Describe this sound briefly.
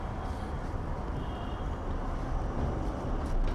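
Steady rumble of road traffic, with motor vehicles running and a few faint clicks.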